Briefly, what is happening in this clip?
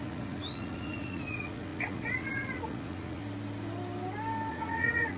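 Recorded cat meows played back through a television speaker.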